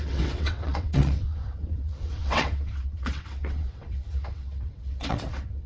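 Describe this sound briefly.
Scattered light knocks, clicks and rustles of hand tools and a battery's packaging being handled and set down.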